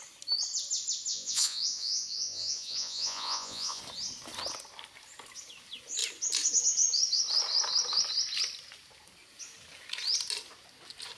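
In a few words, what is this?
rooster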